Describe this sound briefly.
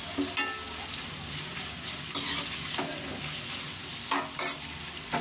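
Sliced onions, green chillies and curry leaves sizzling steadily in hot oil in a nonstick kadai, fried until their raw taste goes. A slotted steel spatula stirs them, scraping and clicking against the pan now and then.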